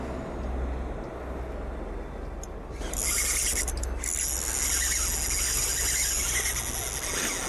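Spinning reel's drag screaming as a big hooked fish runs and strips line, starting suddenly about three seconds in and running on with one short break. A low rumble comes before it.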